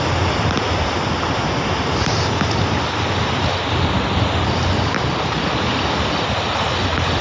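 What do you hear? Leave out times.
Steady outdoor background noise: an even hiss over a low, engine-like drone, with a few faint clicks.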